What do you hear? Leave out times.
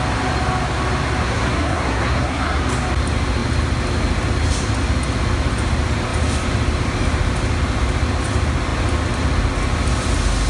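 Metra F40PH diesel-electric locomotive idling at a platform: a steady engine drone with a faint whine over it, echoing in the train shed.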